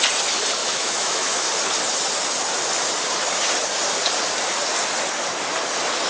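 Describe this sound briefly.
Steady traffic noise from a busy multi-lane avenue: an even hiss of passing vehicles, with no single vehicle standing out.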